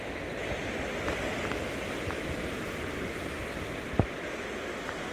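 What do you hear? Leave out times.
Small waves washing steadily on a rocky shoreline, heard as an even hiss.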